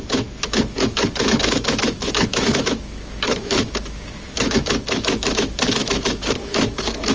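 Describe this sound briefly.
Rapid typewriter typing.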